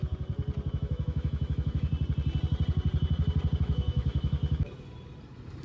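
Royal Enfield Classic's single-cylinder engine running at low speed, with a steady rapid beat of exhaust pulses that grows a little louder midway. It cuts off suddenly about five seconds in as the engine is switched off.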